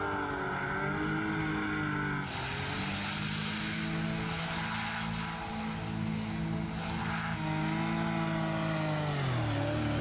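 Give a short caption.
Engine of a hovercraft, swapped for one of nearly 100 horsepower, running hard with its pitch wavering slightly.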